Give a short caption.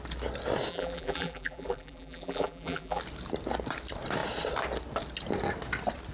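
Wooden spoon stirring ramen noodles and rice through broth in a foil bowl: scattered clicks and wet squelching.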